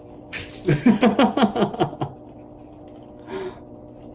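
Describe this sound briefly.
Cats' paws scrambling and thudding on a wooden floor as they dash after a toy: one sharp scuff.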